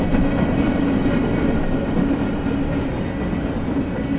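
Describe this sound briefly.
Loaded coil steel freight cars rolling past: a steady rumble with the clickety-clack of wheels over the rails and steady high ringing tones over it.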